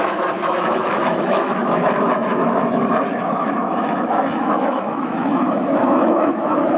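Jet noise from a MiG-29 Fulcrum's two RD-33 turbofan engines as the fighter flies a display manoeuvre. It is a loud, steady rushing noise that wavers only slightly.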